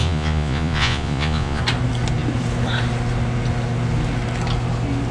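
Socket ratchet on a long extension clicking in short, irregular runs as a bolt is turned, over a steady low hum.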